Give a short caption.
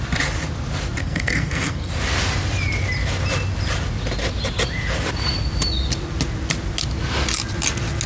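A knife blade cutting and splitting thin dry sticks and stalks: a run of sharp snips and clicks.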